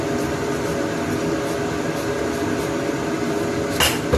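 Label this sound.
machine hum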